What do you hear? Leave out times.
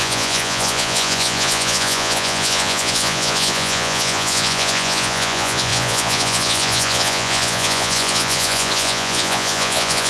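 Steady rain falling, an even hiss dotted with many small drop clicks.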